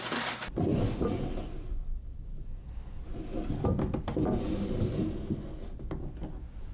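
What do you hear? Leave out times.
Small wooden drawers of a dresser-top jewelry box being slid open and shut by hand, three separate times. Each brings wooden scraping and knocks.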